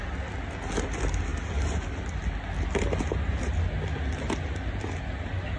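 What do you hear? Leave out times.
Cling film being pulled off a foil cake tray, crinkling with scattered sharp crackles over a steady low rumble.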